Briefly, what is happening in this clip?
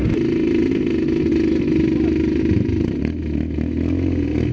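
Trail motorcycle engine running under way, the rider's own bike heard close up, its pitch rising and falling with the throttle.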